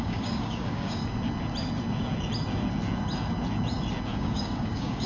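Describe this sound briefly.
A bird chirping.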